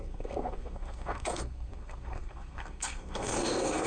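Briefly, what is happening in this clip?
Close-up eating sounds.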